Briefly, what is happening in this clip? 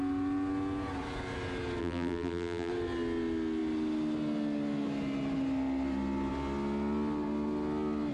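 Onboard sound of a Honda VFR750 RC24's 748 cc V4 engine under racing load. Its pitch climbs through the gears and drops sharply at each shift or downshift into the corners, several times over.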